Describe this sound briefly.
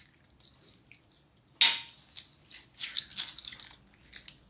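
Crinkly crackling of a foil muffin case being peeled off a muffin by hand: a run of small crackles.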